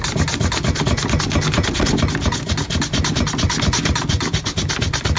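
Pink rubber eraser rubbed quickly back and forth over paper, a fast, even run of scrubbing strokes that stops shortly before the end: pencil guide lines being erased from under inked lettering.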